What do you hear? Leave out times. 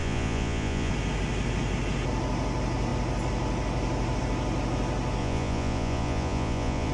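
Steady drone of a ship's engine-room machinery, with a constant hum and fan-like noise.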